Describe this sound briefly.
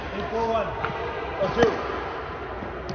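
Pickleball rally: a plastic pickleball popping off hard paddles and bouncing on a hardwood court, sharp hits at irregular intervals, echoing in a large hall, with players' voices in between.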